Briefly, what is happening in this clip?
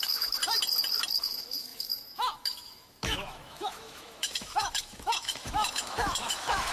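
Martial-arts stage fight: short shouted yells from the performers, with thuds as bodies land and fall on the wooden stage floor.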